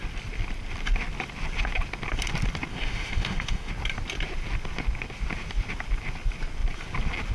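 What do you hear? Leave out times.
Mountain bike ridden down a dirt forest trail: continuous tyre noise and rattling of the bike over the ground, with frequent sharp clicks and knocks and a steady low rumble.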